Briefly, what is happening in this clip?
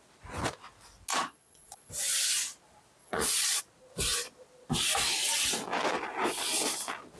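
Cups, bottles and jars picked up and set down on a wooden table: scattered knocks and light clinks, with packaging rustling.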